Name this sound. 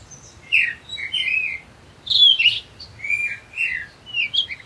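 bird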